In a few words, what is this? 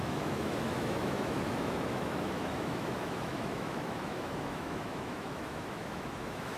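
ocean waves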